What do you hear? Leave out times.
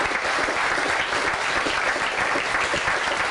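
Audience applauding, a dense steady clapping that starts abruptly and keeps up without a break.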